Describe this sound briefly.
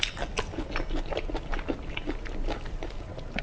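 Close-miked eating of raw soy-sauce marinated shrimp: biting and chewing with many small sharp crunches of the shells, going on all through.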